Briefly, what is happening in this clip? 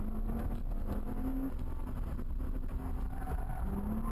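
Car engine heard from inside the cabin during an autocross run, with a heavy low rumble. Its pitch rises and falls several times as the driver accelerates and lifts between the cones.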